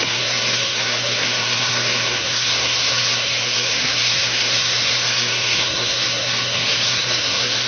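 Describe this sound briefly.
A knife slicing a tomato against a plate, with a few sharp clicks over a steady background noise.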